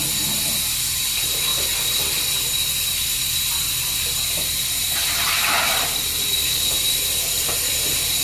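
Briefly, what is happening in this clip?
Tap water running steadily into a bucket, with a thin steady whistle.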